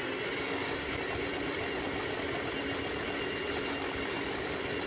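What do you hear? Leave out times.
Handheld electric mixer running at a steady speed, its twin beaters whirring through creamed butter, sugar and egg in a stainless steel bowl.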